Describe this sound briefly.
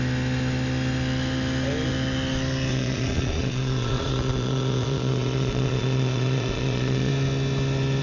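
1975 Johnson Sea-Horse 6 hp two-cylinder two-stroke outboard motor running at full throttle, its engine note held steady at a constant pitch after opening up.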